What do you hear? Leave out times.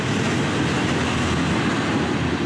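Double-stack intermodal freight train's well cars rolling past close by: a steady, unbroken rumble of steel wheels on the rails.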